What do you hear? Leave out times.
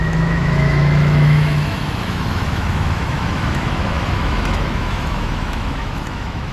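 City street traffic: a steady wash of vehicle engines and tyre noise.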